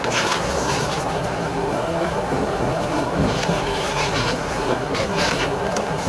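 Pages of a stone-paper sketchbook being turned by gloved hands: several brief, soft papery swishes and rustles.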